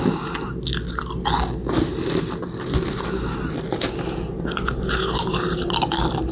Sound effects > Human sounds and actions
Popcorn Eating
My own recording of a girl (me) taking popcorns from a bowl and eating them. Recorded whith the microphone of a Samsung Galaxy S23 Ultra smartphone.
eating, food, snack, chips, crunch, chew, eat, bite, munch, corn, popocorn